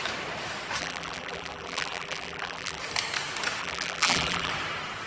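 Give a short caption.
Ice hockey play in an echoing rink: skates scraping the ice and sticks and puck clacking.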